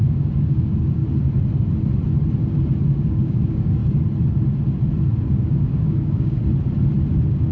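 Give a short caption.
Steady low rumble of airliner cabin noise inside a Boeing 777-300ER on approach with flaps extended: its GE90 engines and the airflow over the fuselage and wing, with a faint steady hum under it.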